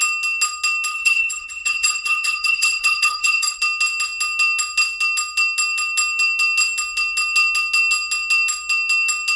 Sound effects > Other
Glass applause 14
applause, cling, clinging, FR-AV2, glass, individual, indoor, NT5, person, Rode, single, solo-crowd, stemware, Tascam, wine-glass, XY